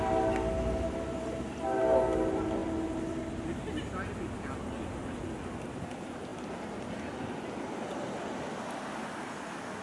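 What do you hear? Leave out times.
A vehicle horn sounding several times over a steady outdoor rumble.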